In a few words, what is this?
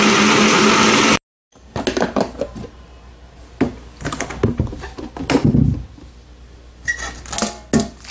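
blender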